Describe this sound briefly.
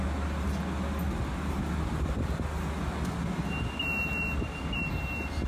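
A diesel-hauled Long Island Rail Road train standing at the platform: a steady, deep diesel drone with a low hum.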